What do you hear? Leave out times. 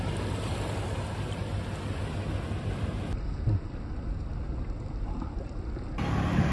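Steady surf and wind noise on the microphone at the sea's edge, with a low hum underneath.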